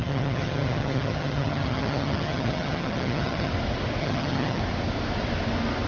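Steady low hum and even rushing noise of a large exhibit hall's ventilation, with no separate events.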